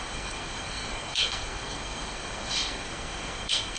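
Two sharp computer-mouse clicks about two seconds apart, advancing a slide presentation; the second has a smaller click just after it.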